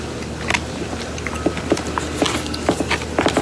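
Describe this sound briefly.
A person eating close to the microphone: chewing and slurping takeout noodles and breaded shrimp, with many short, scattered smacks and clicks.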